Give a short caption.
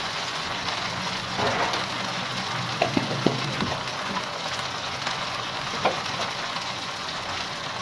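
Minced meat (qeema) frying in oil in a non-stick wok, a steady sizzle, with a few sharp taps along the way.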